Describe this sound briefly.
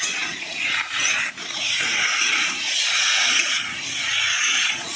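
Vegetables sizzling in a pan while being turned with a metal spatula.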